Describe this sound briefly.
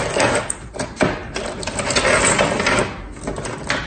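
A bundle of power-supply cables being crammed by hand into a computer case: rustling and scraping of the sleeved cables with irregular clicks and knocks of plastic connectors against the case.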